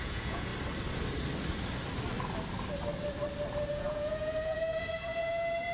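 Cog railway steam train running, its steady rumble heard inside the coach; about three seconds in a steam whistle starts blowing, one long note that rises slightly in pitch as it opens and holds.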